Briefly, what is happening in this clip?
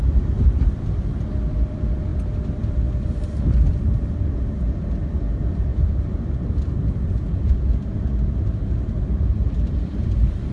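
Steady low rumble of a car's engine and tyres heard from inside the moving car's cabin.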